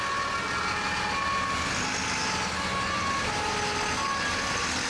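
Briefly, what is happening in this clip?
German fire engines' two-tone sirens (Martinshorn) alternating between two pitches in two long stretches, with truck engine noise between them.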